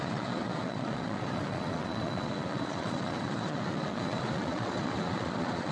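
Steady droning rush of a passing cargo ship's engine and its wash on the river, even throughout.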